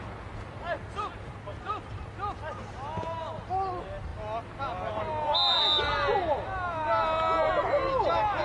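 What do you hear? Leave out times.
Footballers calling and shouting to each other on the pitch.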